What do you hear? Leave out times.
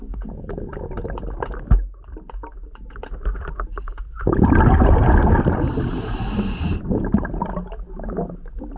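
Underwater sound of a spearfisher moving through lake water.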